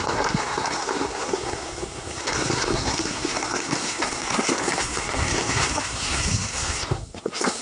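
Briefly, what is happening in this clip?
Wind buffeting the microphone over crunching and crackling from the tyres of a remote-controlled electric-converted mower chassis rolling over gravel and dry grass.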